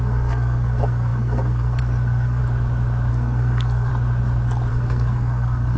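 Soft chewing of a mouthful of boudin sausage, with a few faint clicks of a wooden fork and knife against the plate, over a steady low hum.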